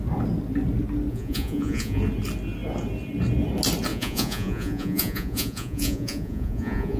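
Close-miked chewing of rice and fried fish, with sharp crunchy clicks as a raw green chilli is bitten and chewed, most in a quick run about four seconds in.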